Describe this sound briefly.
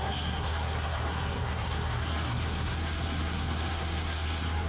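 Kubota L5018 tractor's diesel engine running at a steady speed.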